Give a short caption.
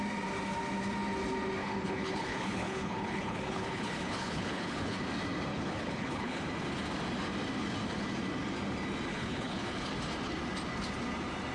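A container freight train hauled by a Siemens ES 64 F4 electric locomotive approaches and passes.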